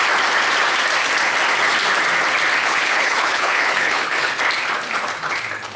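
Audience applauding, loud and steady, then thinning out and dying away over the last second or two.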